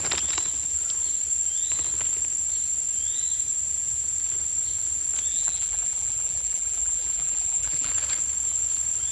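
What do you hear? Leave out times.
Steady, high-pitched insect drone.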